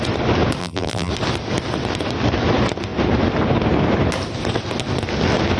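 Aerial fireworks shells bursting in quick succession: many sharp bangs, several a second, over a continuous low rumble of further explosions. The bangs thin out for about a second past the middle.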